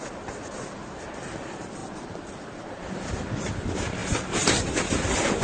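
A colt's hooves trotting through snow: faint crunching steps that grow louder and clearer from about three and a half seconds in.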